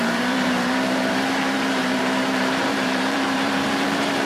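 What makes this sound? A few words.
buggy engine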